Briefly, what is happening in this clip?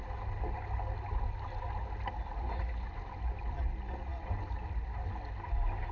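Wind buffeting the microphone and water rushing along the hull of a small racing sailboat under way, a steady low rumble and wash. A few sharp knocks come late on.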